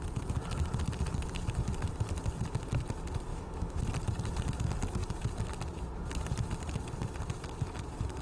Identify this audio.
Sound effects > Animals
A cricket scurrying.